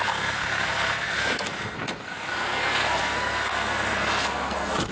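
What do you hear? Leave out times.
Vehicle driving over rough, frozen farm ground, heard from inside the cab: a steady rumble of tyre and body noise with a few sharp knocks.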